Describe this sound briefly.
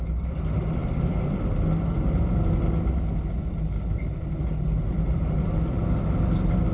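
Race pickup truck's engine heard on board, running under throttle.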